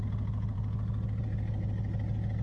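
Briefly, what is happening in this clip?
LS7 V8 (the 505 hp C6 Z06 engine) swapped into a 1967 Chevrolet Corvette, idling steadily as a low, even hum, heard from inside the cabin.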